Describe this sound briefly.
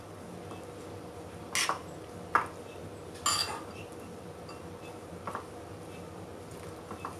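Metal spoon clinking and scraping against a bowl while stirring cooked rice with raw beaten egg.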